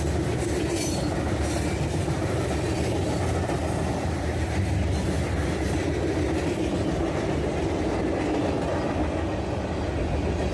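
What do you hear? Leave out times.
Freight cars of a Norfolk Southern mixed freight train rolling past at track speed: a steady noise of steel wheels on rail, with the clicking of wheels over rail joints.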